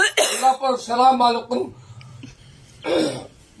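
A man reciting prayers, broken by a throat-clearing cough about three seconds in.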